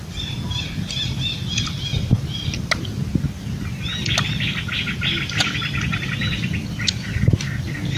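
Small birds chirping in quick runs of high notes in the background, with two short low thumps, the louder one near the end.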